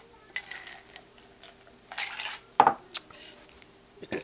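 Drinking from a glass of iced juice: ice cubes clinking in the glass and swallowing, with one loud short sound about halfway through. Near the end there are knocks as the glass is set back down on the wooden table.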